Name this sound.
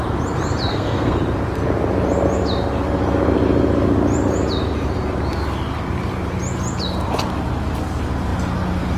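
songbird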